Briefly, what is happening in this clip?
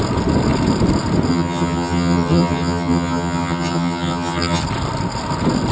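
Wind rushing over a handlebar-mounted GoPro camera on a moving road bicycle, mixed with tyre rumble on asphalt.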